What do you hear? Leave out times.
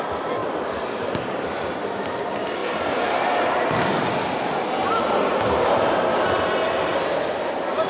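Futsal ball being kicked and thudding on a wooden sports-hall floor, amid indistinct shouting voices of players and spectators.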